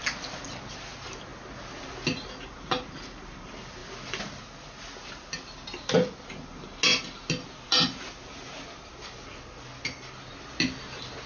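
Knife and fork clinking and scraping on a plate in irregular taps, with two sharper clinks near the middle.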